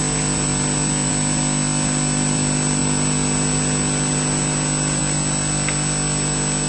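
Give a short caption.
Steady electrical hum and hiss from a nest camera's audio, with several constant tones including a high thin whine. Nothing changes through it, and no bird calls stand out.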